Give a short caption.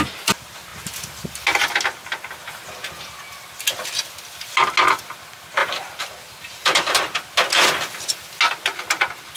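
Bamboo poles and lashing strips being handled and tied.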